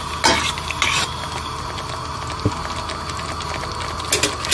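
Tomato puree and tomato paste sizzling in a pan as they fry down and the tomato water cooks off. A metal spoon clicks against the pan about half a second and a second in, then twice near the end.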